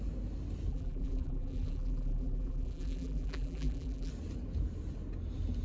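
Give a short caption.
Steady low rumble of a vehicle driving slowly over a grass field, heard from inside the cab.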